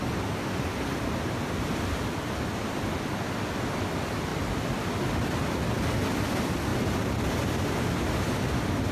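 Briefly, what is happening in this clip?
Sea waves breaking and washing over rocks.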